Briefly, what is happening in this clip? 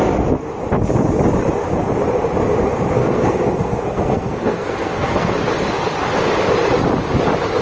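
Express train of passenger coaches hauled by a WAP-4 electric locomotive passing at speed, its wheels clattering rapidly and without let-up over the rails.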